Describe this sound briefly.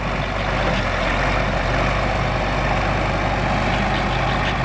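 John Deere six-cylinder diesel engine of a 1974 John Deere 4630 tractor, running steadily.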